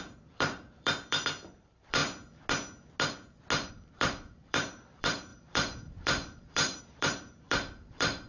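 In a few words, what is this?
blacksmith hammer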